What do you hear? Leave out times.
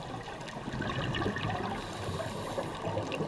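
Underwater sound of scuba divers breathing through their regulators.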